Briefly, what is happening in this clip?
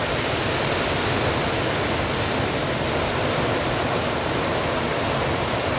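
Ocean surf breaking along the shore: a steady, unbroken rushing noise.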